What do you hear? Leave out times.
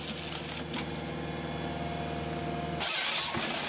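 Tracked harvester with a Nisula harvester head at work.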